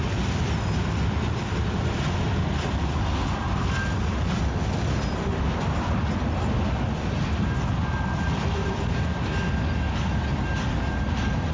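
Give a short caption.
Freight cars of a long train rolling past, wheels rumbling and clacking over the rail joints in a steady, unbroken stream. A thin, steady high tone comes and goes over the rumble.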